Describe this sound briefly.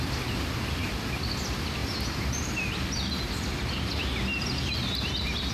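Steady low outdoor rumble.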